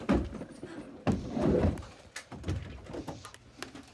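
A string of knocks, thumps and rustles close to a handheld phone camera, loudest about a third of a second in and again in a cluster around the middle.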